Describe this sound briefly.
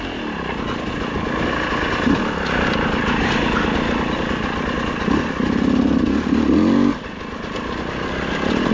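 Trail motorcycle engine running while riding, blipped up and down on the throttle several times.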